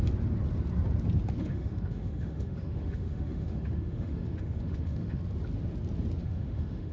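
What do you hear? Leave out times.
Steady low rumble of road, tyre and engine noise inside a moving car's cabin at highway speed.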